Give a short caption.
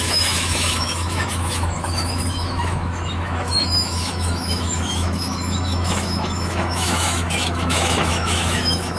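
Hydraulic excavator's diesel engine running with a steady low hum, with short metallic squeals and occasional clanks as rock is dug and loaded into a dump truck.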